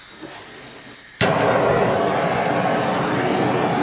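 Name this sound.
torch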